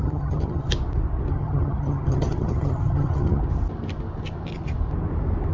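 Metal tweezers and paper stickers being handled: a handful of light, sharp clicks and taps as stickers are lifted off a sticker sheet and pressed onto a journal page, with soft paper rustle over a low steady background rumble.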